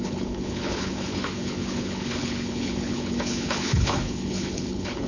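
Cloth travel bag being handled, with faint rustles and light knocks and one low thump about four seconds in, over a steady low hum.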